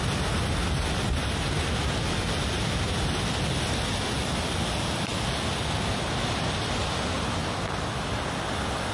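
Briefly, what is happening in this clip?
Ocean surf breaking steadily on a beach, mixed with wind rumbling on the microphone.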